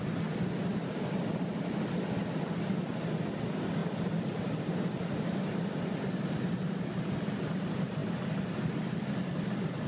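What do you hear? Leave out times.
Bell LongRanger helicopter in cruising flight, heard from inside the cabin: a loud, steady mix of turbine engine and rotor noise, with a strong low drone under a broad rushing hiss.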